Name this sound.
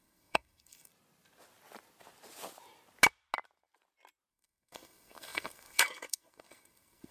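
firewood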